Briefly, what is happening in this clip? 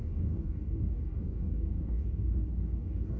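Cabin noise of a KLM Boeing 737-700 rolling along the runway after landing.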